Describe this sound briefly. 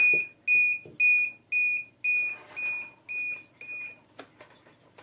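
Dogtrace D-Fence 1001 transmitter sounding its broken-wire alarm.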